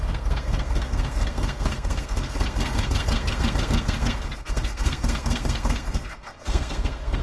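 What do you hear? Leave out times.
Air-cooled 1600cc VW flat-four engine running just after being fired up, with the plug wires for cylinders 1 and 2 swapped, so it is not firing properly on all four cylinders.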